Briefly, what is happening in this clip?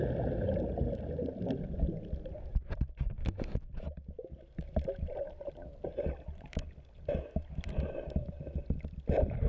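Muffled underwater water noise picked up through a GoPro's waterproof housing.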